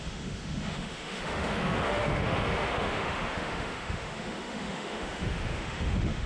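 Sea surf washing on a beach, one wave swelling up about one and a half seconds in and fading away, with wind rumbling on the microphone.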